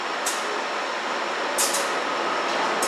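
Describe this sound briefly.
A BNSF GE AC4400CW diesel-electric locomotive, its 16-cylinder diesel engine running, moves slowly away as a steady noisy rumble and hiss.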